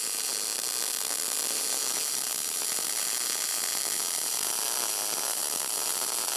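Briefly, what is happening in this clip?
Lincoln PowerMIG 210 MP MIG welding arc burning steadily on 1/8-inch steel, fed with .025-inch wire at about 330 inches a minute and 18 volts under argon-CO2 (C25) gas, giving a continuous loud crackling hiss.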